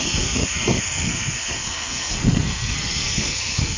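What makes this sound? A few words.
steam locomotive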